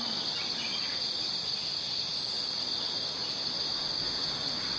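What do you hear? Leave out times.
Steady high-pitched insect chorus, a continuous chirring drone, with a few faint short low calls now and then.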